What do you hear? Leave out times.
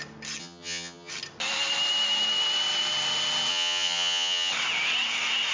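A cordless drill drilling a hole into the engine through a bolted-on template: a run of about six sharp ratcheting clicks.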